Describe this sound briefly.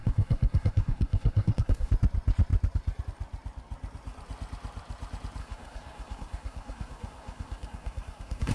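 A freshly overhauled Honda Future X's 125 cc single-cylinder four-stroke fuel-injected engine running with even firing pulses.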